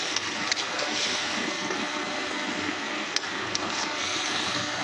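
Chicken karahi sizzling and bubbling in its oily sauce in a karahi on the stove, a steady sizzle with a few light clicks from the spatula against the pan.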